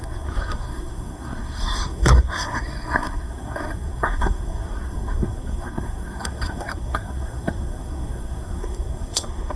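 Handling noise from an FPV quadcopter as it is set down on pavement: one sharp knock about two seconds in, then faint scattered ticks and a small click near the end, with the motors not running.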